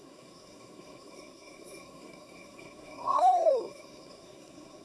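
Long-tailed potoo (urutau-pardo) giving a single call about two and a half seconds in: one mournful note that slides steeply downward. A steady high insect trill runs underneath.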